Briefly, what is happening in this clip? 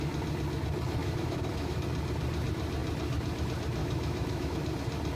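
Homemade magnet-coupled crankshaft and flywheel mechanism, driven by a small electric motor, running steadily with a fast, even mechanical clatter.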